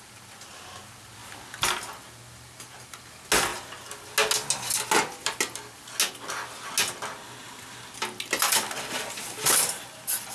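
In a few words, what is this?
toaster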